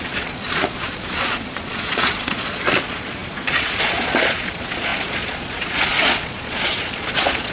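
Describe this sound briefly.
Dry leaf litter crunching and crackling underfoot and under a metal detector's coil as it is swept over the forest floor, in irregular short crunches.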